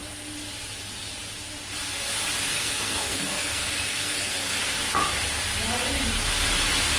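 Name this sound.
frying oil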